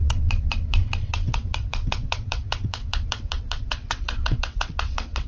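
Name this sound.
paintbrush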